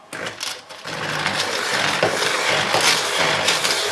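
Hand blender with a multifunction attachment starting up in a plastic beaker, mixing butter pieces with granulated sugar. A few knocks come first, then the motor runs steadily from about a second in, with the sugar churning.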